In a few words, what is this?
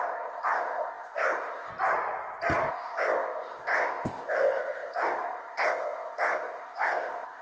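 dog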